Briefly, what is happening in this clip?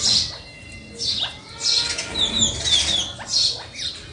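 Chukar partridge chicks peeping.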